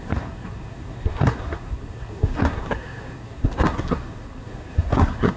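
Rhythmic thumps of someone bouncing on a large rectangular Acon trampoline: five landings on the mat, about one every second and a quarter.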